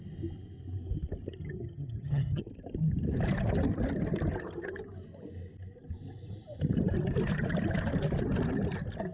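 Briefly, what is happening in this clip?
Scuba diver breathing through a regulator underwater, heard close to the camera.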